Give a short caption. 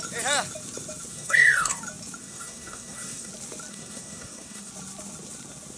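A flock of sheep on the move.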